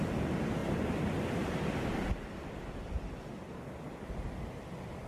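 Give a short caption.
Small surf breaking and washing up a sandy beach.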